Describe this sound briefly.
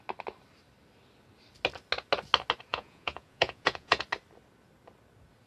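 Sharp clicks and taps in two quick runs, like typing.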